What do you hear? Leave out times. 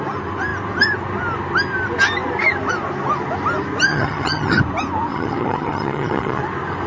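Month-old Pakistani Bully puppies whimpering.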